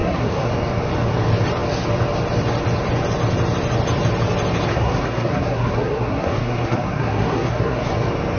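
Pencil scratching and rubbing on drawing paper in repeated light sketching strokes, over a steady low hum.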